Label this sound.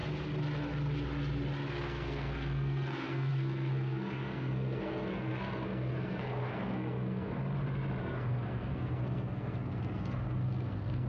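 propeller aircraft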